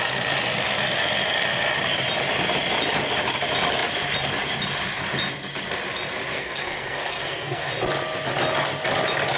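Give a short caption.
Battery-powered Plarail toy train gear motors whirring steadily.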